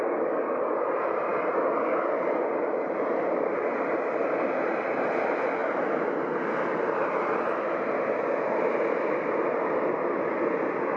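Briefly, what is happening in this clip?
Boeing 767 jet engines running at high power as the airliner rolls along the runway: a loud, steady rush of engine noise.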